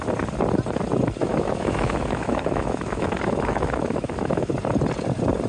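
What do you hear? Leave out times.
Tuk-tuk's motorcycle engine running with road and wind noise, heard from the passenger carriage while riding.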